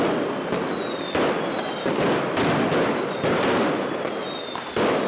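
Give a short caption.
Manual mascletà: firecrackers lit by hand going off in a rapid, unbroken run of sharp bangs.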